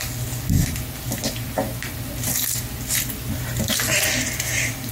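Slime being squished and stretched in the hands, giving faint, scattered sticky pops and crackles.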